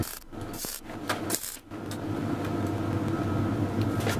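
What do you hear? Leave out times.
MIG welder tack-welding joints on a cast iron window frame with ordinary wire and no preheat. The arc crackles in a run of short bursts with brief breaks between tacks, over a steady electrical hum.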